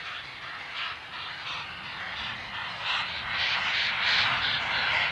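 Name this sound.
locomotive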